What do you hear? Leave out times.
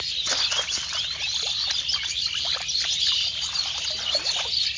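A dense, steady chorus of many small birds chirping, with irregular splashes and rustles of water and netting as hands work through a mesh box trap standing in shallow water.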